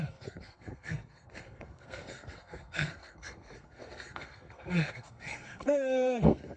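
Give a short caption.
A man's voice, breathless from a long run.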